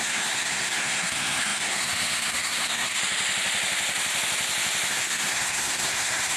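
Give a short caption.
Steady hiss and splash of a powerful water jet thrown from a tractor PTO-driven centrifugal pump's outlet, with the small tractor's engine running underneath as it drives the pump.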